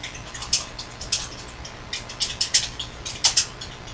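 Trading cards being handled: short scratchy clicks and rustles of card stock in irregular clusters.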